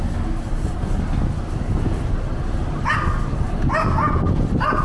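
A dog barking in short, high yips, four or five times in the second half, over a steady low rumble of wind and the ship on the open deck.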